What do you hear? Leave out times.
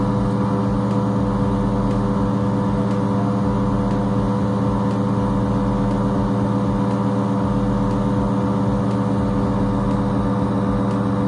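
A steady machine hum made of several constant tones, unchanging throughout.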